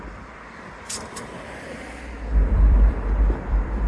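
Street ambience on a walk: a steady outdoor hiss with a low rumble that swells to its loudest near three seconds in. There are two short, sharp ticks a little after a second in.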